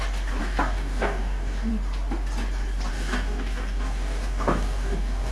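A steady low electrical hum with a few short, sharp taps of hands meeting while signing. The loudest tap comes near the end.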